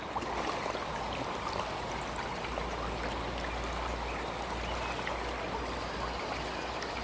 registrazione effettuata sulla sponda del fiume Candigliano con uno Zoom H2N in modalità MS